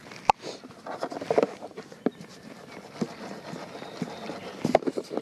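Hands handling fishing bait over a mesh bait riddle: plastic tub and lid rustling and bait being tipped and shaken, in short scattered bursts. Two sharp clicks, one just after the start and one about four and a half seconds in.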